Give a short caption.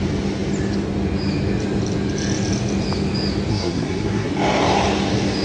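City ambience: a steady low hum of distant traffic and machinery, with a constant low drone underneath.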